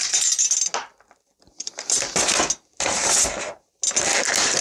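Clear plastic packaging crinkling and rustling in several short bursts, with a brief silence about a second in.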